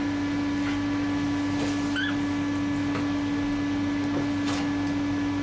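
Budgerigars preening: a few faint, scattered clicks and one short soft chirp about two seconds in, over a steady low electrical hum.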